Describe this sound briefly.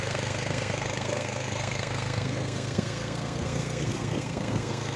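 TVS motorcycle engine running steadily at low road speed, with wind rushing over the microphone and street noise around it.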